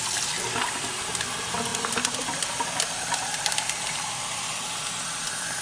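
Kitchen faucet running, its stream pouring into a metal-lined insulated tumbler and filling it. The steady flow starts just after the beginning.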